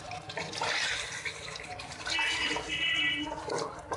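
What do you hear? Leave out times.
Chicken pieces frying in oil with onion paste and tomato purée, a steady sizzle. A wooden spatula stirs them, with short scrapes and knocks against the pan.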